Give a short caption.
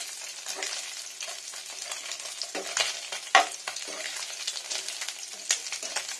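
Small whole fish frying in oil in a nonstick pan on a low flame, sizzling steadily while a spatula turns them, scraping and clicking against the pan.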